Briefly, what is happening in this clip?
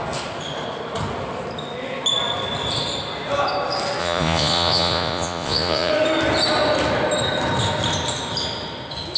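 Basketball being dribbled on a hardwood gym floor, with short high sneaker squeaks and players' voices calling out, echoing in a large sports hall.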